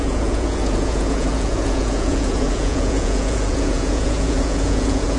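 Marinated paneer cubes frying in melted butter in a non-stick pan, a steady sizzle.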